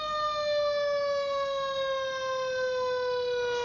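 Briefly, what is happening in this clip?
Siren on a 2018 Pierce Arrow XT fire engine, heard over the truck's engine.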